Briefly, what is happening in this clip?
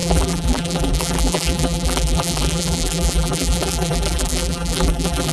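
Wood fire crackling: a dense run of small snaps and ticks with a few louder pops, over a steady low rumble.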